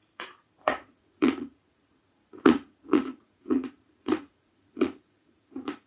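Close-up crunching as a hard, chalky white block is bitten and chewed: about ten sharp crunches, roughly one every half second.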